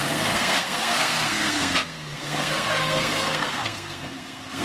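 Off-road SUV engine revving hard as it drives through deep mud. It is loud and noisy for the first two seconds, eases off for a couple of seconds, and revs up again near the end.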